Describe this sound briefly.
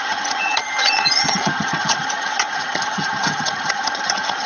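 Hands in plastic gloves kneading a hamburger mixture of minced pork in a stainless steel bowl: wet squishing and many small sticky clicks, over a steady hum.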